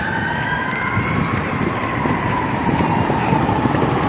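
Fire truck siren wailing, one slow rise and fall in pitch, heard over steady street traffic noise.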